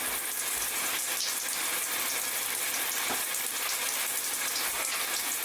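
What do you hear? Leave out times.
Shower water spraying steadily onto a plastic shower tray and onto a blue-and-gold macaw bathing in it.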